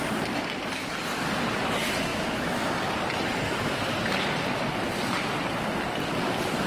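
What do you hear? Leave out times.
Steady hissing din of an indoor ice rink during a skating drill: skate blades scraping and carving the ice under the hum of a large crowded hall, with a few faint clicks of sticks on pucks.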